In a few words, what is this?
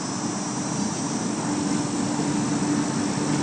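train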